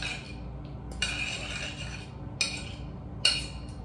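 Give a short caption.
A utensil scraping and clinking against the sides of a bowl in a series of separate strokes as thick deviled-egg filling of mashed yolks and Greek yogurt is scraped out into another bowl.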